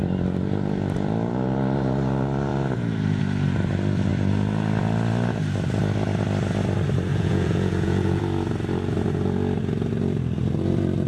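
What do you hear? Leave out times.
Dirt bike engines revving up and easing off, the pitch rising and falling with the throttle.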